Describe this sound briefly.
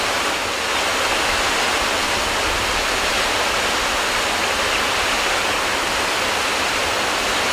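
A steady, even rushing noise with no distinct events, like outdoor ambience of running water or wind.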